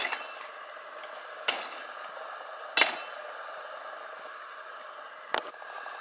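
Four sharp chops of a machete striking branches and vines while clearing a jungle trail, unevenly spaced, over a steady drone of rainforest insects.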